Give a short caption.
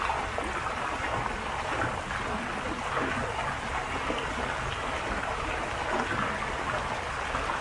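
Water flowing and trickling steadily, like a small garden stream or water feature.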